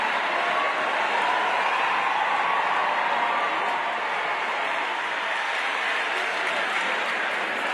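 A congregation applauding steadily, with crowd voices mixed in.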